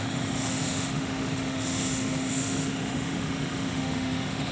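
A steady machine hum holding one constant low tone, over a broad even noise.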